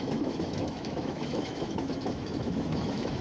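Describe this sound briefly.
Diesel-hauled passenger train in motion, heard from an open carriage door: a steady diesel locomotive drone over wheels running on the rails, with a regular clickety-clack.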